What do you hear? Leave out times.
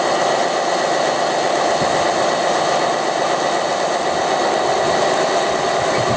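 Steady whine of small electric motors over a loud, even hiss.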